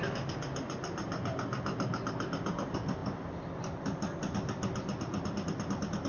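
Rapid, even mechanical ticking at about ten ticks a second, breaking off briefly a little over halfway through and then resuming, over a low rumble of city traffic.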